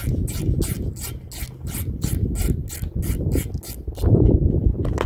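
Small hand ratchet wrench clicking about four times a second as it is worked back and forth on the nut holding the TPMS sensor's valve stem to the wheel. The clicking stops about four seconds in, followed by a louder scrape and a sharp click.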